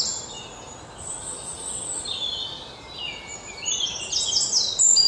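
Small birds chirping: quick series of short, high-pitched notes, faint through the middle and growing denser and louder in the last two seconds.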